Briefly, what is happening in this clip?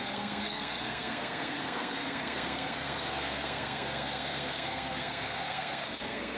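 Concrete mixer truck's diesel engine running steadily, with a constant street-traffic noise around it.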